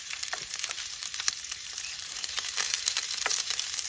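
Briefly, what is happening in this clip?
Chopped onion frying in hot oil in a pan, sizzling and gradually fading, while a spatula stirs it with repeated clicks and scrapes against the pan.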